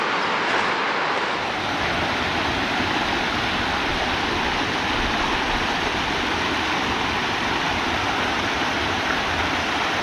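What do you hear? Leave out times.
Small mountain creek cascading over rocks, a steady rush of water.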